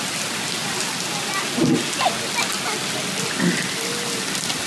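Steady rain falling, with many single drops ticking close by, and a couple of brief, louder low thumps about two seconds in and again shortly after the middle.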